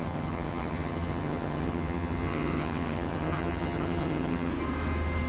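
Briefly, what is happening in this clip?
Steady road traffic noise from passing cars and buses.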